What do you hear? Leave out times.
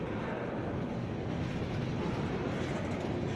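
Freight train cars, mostly tank cars, rolling slowly past a grade crossing: a steady rumble of wheels with clickety-clack over the rail joints.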